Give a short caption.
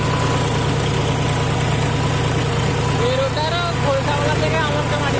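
John Deere tractor's diesel engine running steadily under load with a steady whine as it pulls through a flooded, muddy paddy field.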